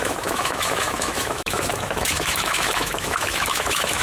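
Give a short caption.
Water sloshing and splashing in a stainless steel bowl as dried fish are rubbed and rinsed by hand, in uneven louder and quieter spells with small clicks.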